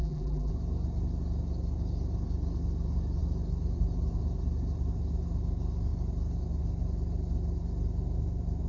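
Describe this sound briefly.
Rear-loader garbage truck's engine running steadily at a distance, a low rumble with a few faint knocks.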